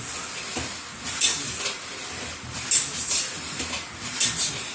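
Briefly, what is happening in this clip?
Plate-loaded chest press machine clinking with each repetition.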